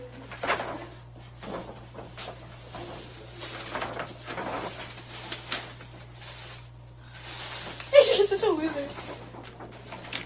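Tissue paper rustling and crinkling in short bursts as a gift is pulled out of a paper gift bag. Near the end comes a loud, drawn-out vocal exclamation that falls in pitch.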